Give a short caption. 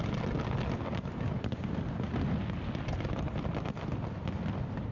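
Aerial fireworks display: a dense, continuous barrage of shell bursts, with booms and sharp cracks following one another with no pause.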